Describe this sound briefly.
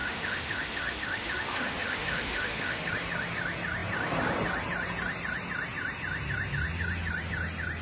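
Car alarm going off.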